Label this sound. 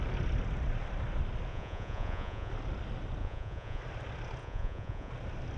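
airplane engine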